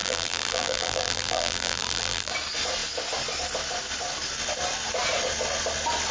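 Lathe running with an aluminium kettle body spinning on it while a hand-held steel forming bar is pressed against the metal, giving a steady scraping noise over a low motor hum.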